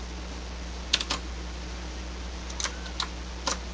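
Scattered keystrokes on a computer keyboard: a quick run of three clicks about a second in, then a few single clicks near the end, over a steady low hum.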